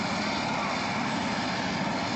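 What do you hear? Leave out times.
Eurocopter EC130 helicopter running on the ground with its main rotor turning: a loud, steady turbine engine and rotor noise.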